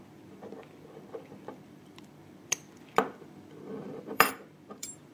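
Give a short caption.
Pieces of a Hanayama Cast Helix cast-metal puzzle clicking and scraping against each other as the ring is worked through the spiral disc.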